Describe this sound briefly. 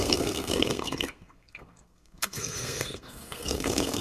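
A person drinking from a water fountain.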